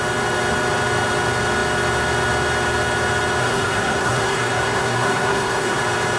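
Metal lathe running steadily at about 1100 rpm, a constant motor and gear whine, while a carbide-insert tool takes a light cut of a couple of thousandths across the face of a cold-rolled steel part.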